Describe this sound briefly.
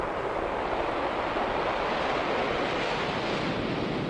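Surf washing in.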